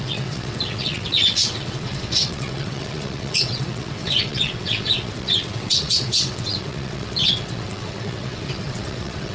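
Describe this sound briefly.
A flock of budgerigars chirping, short high calls coming in scattered clusters, over a steady low hum.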